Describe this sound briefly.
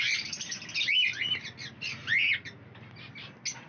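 Rose-ringed parakeets calling: short, sharp chirps and squawks, many in quick succession, coming in bursts with brief quieter gaps between them.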